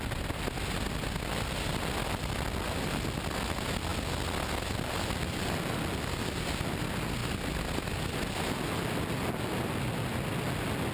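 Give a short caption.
BMW F 800 GS motorcycle riding along a dirt road: a steady rush of wind over the microphone with the engine and tyres underneath.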